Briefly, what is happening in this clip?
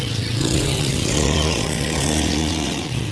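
A motor engine running with a low, steady hum.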